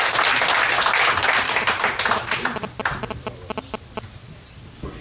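Audience applauding, a dense patter of clapping that thins out and dies away about three to four seconds in.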